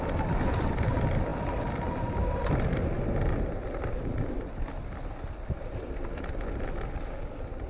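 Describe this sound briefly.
Rear 48V 1000W hub motor of an e-bike whining under throttle.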